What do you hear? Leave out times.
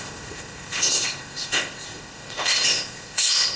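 Metalwork on a welded steel tube chassis.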